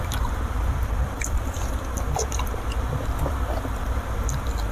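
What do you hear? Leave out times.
Close-miked chewing and biting of soft fish roe and eggplant in balado chili sauce, with many small, irregular wet mouth clicks over a steady low hum.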